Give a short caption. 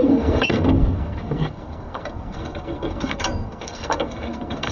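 Metal fittings on a fire truck's body being handled: a hinged panel and a fold-down seat with its retaining chain clicking and knocking, with several short squeaks.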